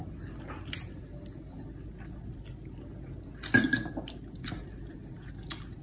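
Chopsticks and a spoon clinking against a ceramic bowl of noodles: a sharp clink about half a second in, another about three and a half seconds in, and a few fainter taps in between.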